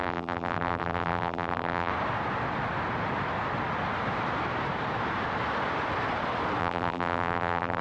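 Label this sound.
bicycle ride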